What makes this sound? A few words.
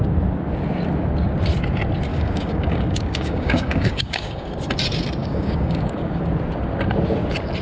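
landing net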